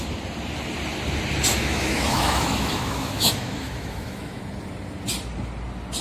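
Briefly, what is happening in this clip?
Highway traffic: a coach bus and other vehicles passing.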